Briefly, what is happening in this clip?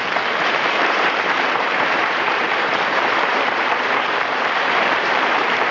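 Studio audience applause, an even steady clatter of many hands at the close of the act.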